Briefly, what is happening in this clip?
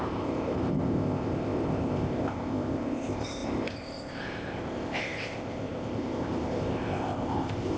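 A butyl rubber tape hot-melt extrusion coating machine running: a steady mechanical din of motors and turning rollers with a constant hum, broken by a few short hisses.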